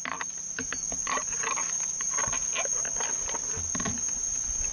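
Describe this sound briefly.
Steady high-pitched insect chorus.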